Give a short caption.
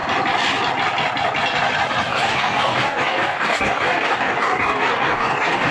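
Single-cylinder diesel engine of a walk-behind power tiller running steadily with a rapid, even chug while towing a loaded trolley.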